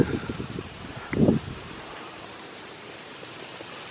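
Steady outdoor background hiss with light wind on the microphone, and a brief low thump about one and a half seconds in.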